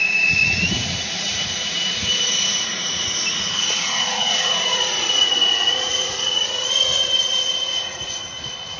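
Twin 92 mm electric ducted fans of a Mig29 RC model jet, driven by 2000Kv brushless motors, spooling up sharply to a high whine for a hand launch at just over half throttle. The whine steps up about half a second in, sweeps as the jet passes close by, then fades as it flies away.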